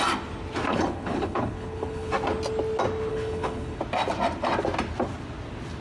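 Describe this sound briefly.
Wooden boards being set down and slid into place across steel pipe clamps: a run of scattered knocks and clunks of wood on wood and metal, with brief scraping between them.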